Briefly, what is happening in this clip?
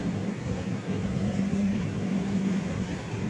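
Moving passenger train heard from inside the carriage.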